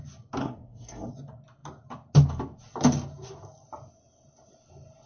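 Metal spoon knocking and scraping against a frying pan as thick gravy is stirred: a run of clinks and taps, the two loudest a little over halfway through, over a steady low hum.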